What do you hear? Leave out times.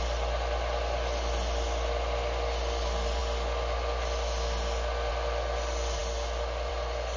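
Small benchtop belt sander running steadily with a constant motor hum, a screwdriver being ground on its belt.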